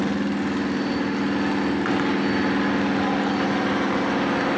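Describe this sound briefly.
Canadian Pacific diesel-electric locomotive passing close by.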